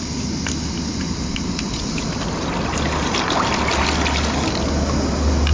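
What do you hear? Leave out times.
Water heating in a pan on a portable butane cartridge stove: a steady hiss with scattered small clicks.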